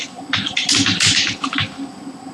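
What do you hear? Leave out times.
Computer keyboard being typed on.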